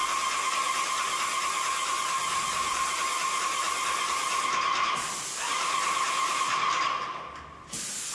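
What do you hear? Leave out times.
Pneumatic spray gun spraying primer.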